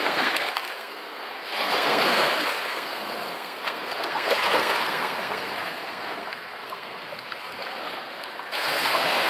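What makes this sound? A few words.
sea waves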